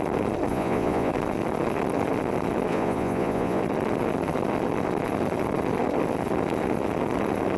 Mont-Saint-Guibert, Belgique - The dump
This is the biggest dump of Belgium. There's a leakage in a biogas pipe.